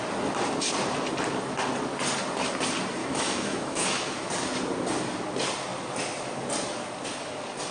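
Footsteps of a person walking across a carpeted floor, a string of short soft taps that settles into an even pace of just under two steps a second.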